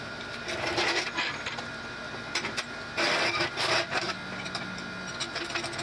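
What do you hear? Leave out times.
Ratchet wrench on a long extension clicking in quick runs on the nut at the centre of a golf cart's front wheel hub.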